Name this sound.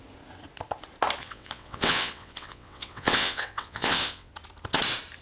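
nail gun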